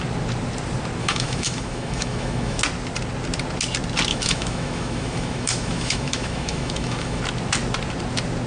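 Small sharp plastic clicks, about ten at irregular intervals, as fingers unclip fragile cable connectors and handle parts on a laptop motherboard, over a steady low hum.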